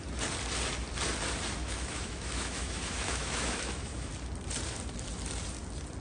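Black plastic packaging bag rustling and crinkling as it is handled and opened, with plastic-wrapped items drawn out of it.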